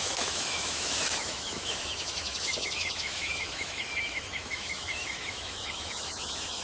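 Tropical forest ambience: a steady hiss of insects, with a bird's run of short repeated chirps starting about two seconds in. Two sharp snaps come in the first second and a half.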